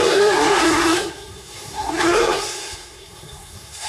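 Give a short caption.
Steam locomotive 5917's whistle sounding a series of loud blasts over a hiss of steam.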